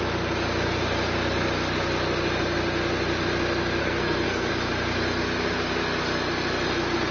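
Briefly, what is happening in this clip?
Wood-Mizer LX150 band sawmill's engine running steadily as the power feed drives the saw head forward.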